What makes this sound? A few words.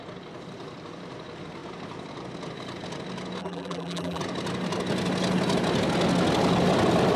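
diesel locomotive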